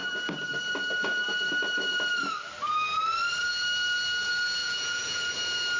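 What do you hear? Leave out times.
Steam locomotive whistle of the Nilgiri mountain train.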